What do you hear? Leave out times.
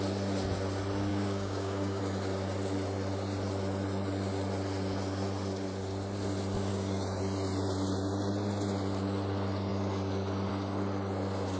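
Stiga Twinclip 950 SQ AE cordless mower running as it cuts grass, its motor and double-layered blade whirring at a steady, constant pitch.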